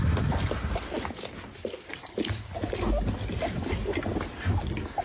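Eleven-day-old Dalmatian puppies making short, faint squeaks and grunts, with scattered small knocks and rustles.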